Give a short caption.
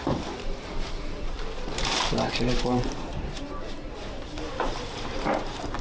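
Soft handling noise as hands shift over the patient: rustling of clothing and the treatment table's paper headrest cover.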